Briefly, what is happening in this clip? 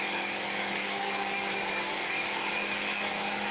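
An electric power tool's motor running steadily with a high whine, its load rising and falling.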